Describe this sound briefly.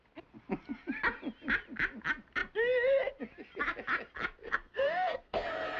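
A woman and a man laughing hard together, in quick repeated bursts with pitch swooping up and down.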